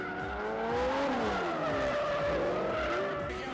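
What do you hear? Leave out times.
Drift cars' engines revving up and down as the cars slide sideways, with the tyres squealing and skidding on the asphalt.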